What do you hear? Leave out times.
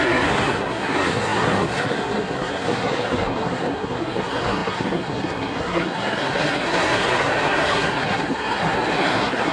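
Diesel freight train passing close by.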